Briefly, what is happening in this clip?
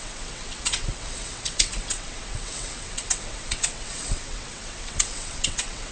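Typing on a computer keyboard: irregular key clicks in quick runs with short pauses between them.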